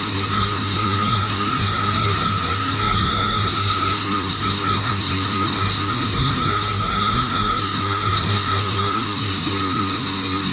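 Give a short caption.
Foam-board RC plane's motor and propeller running steadily in flight, a constant high whine over a low hum, heard from the onboard camera with air rushing past.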